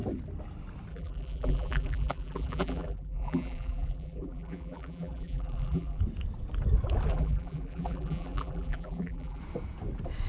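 Scattered, irregular knocks and clicks of gear being handled on a small fishing boat, over a low steady rumble of wind and water.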